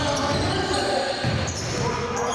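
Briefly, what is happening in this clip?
Pickup-style basketball game: the ball bouncing repeatedly on the gym floor, with players' voices calling out in between, echoing in a large gymnasium.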